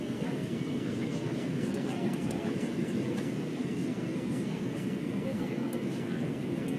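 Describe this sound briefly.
Steady cabin noise of an Airbus A320 airliner in descent: an even, deep rush of airflow and jet engine noise heard from inside the passenger cabin.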